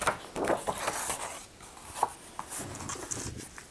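Sheets of drawing paper being shifted and slid over each other on a desk and smoothed flat by hand, soft rustling broken by a few light ticks.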